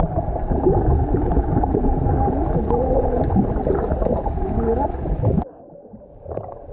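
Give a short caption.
Muffled underwater sound picked up by a GoPro in its housing: a dense low rumble of water with bubbling and gurgling from swimmers' bubbles and fin kicks.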